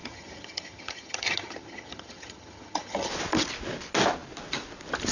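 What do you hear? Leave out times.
Irregular clicks, light knocks and rustling of hands working on a bicycle's front suspension fork and wheel hub: a rag wiping the fork and small metal parts being handled.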